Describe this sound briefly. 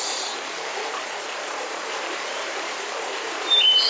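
Steady rushing of a forest waterfall with bird chirps over it.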